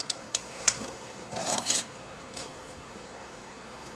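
Handling noise of a tape measure being moved against a cardboard box: a few sharp clicks in the first second, then a brief scrape and rustle about halfway through, over a steady background hiss.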